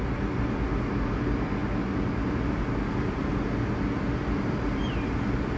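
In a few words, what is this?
subway train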